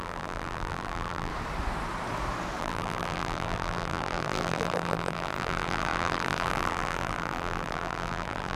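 City street traffic: motor vehicles running and passing, with a steady low engine hum that is strongest in the middle.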